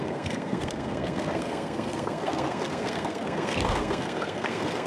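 River current running steadily around the wading angler, with a hooked sockeye salmon thrashing and splashing at the surface beside the net, loudest about four seconds in.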